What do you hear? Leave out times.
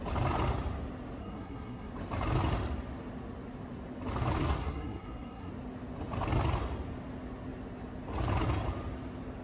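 A Class 37 diesel locomotive's English Electric V12 engine running just after a cold start.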